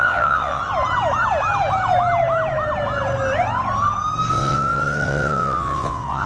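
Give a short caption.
Several emergency vehicle sirens sounding together.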